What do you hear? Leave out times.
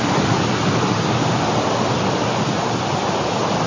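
Shallow river rushing over rocks: a steady, even wash of moving water.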